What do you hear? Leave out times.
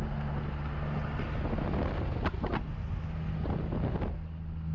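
Modified 12-valve P-pump Cummins diesel in a 1995 Ford F-350, with compound turbos and a full 5-inch exhaust, heard from inside the cab as the truck pulls away.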